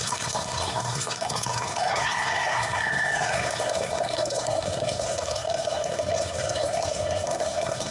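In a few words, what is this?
water tap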